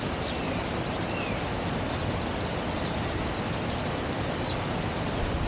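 Steady rushing outdoor noise with a few faint bird chirps, about a second in and again around four seconds.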